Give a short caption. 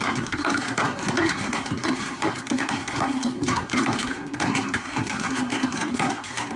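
Spoon stirring drink powder into water in a metal mess tin, scraping and clinking rapidly against the sides and bottom.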